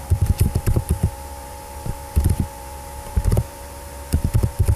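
Computer keyboard typing: quick runs of keystrokes in four short bursts with pauses between, as a word is typed out. The keystrokes come through mostly as low thuds.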